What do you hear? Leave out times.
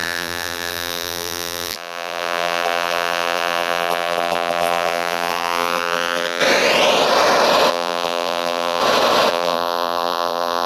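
Handheld gas torch burning with a steady hiss while melting a 3D-printed wax cube, its tone sweeping up and down at times. The sound drops out briefly a few times.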